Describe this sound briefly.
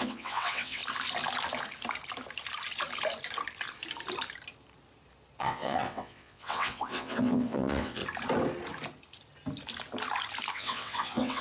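Dishes being washed by hand in a stainless steel sink: water splashing and dripping as a mug and a plate are rinsed and scrubbed with a dishcloth.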